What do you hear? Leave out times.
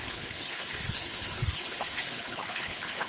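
Water sloshing and splashing in a flooded rice paddy.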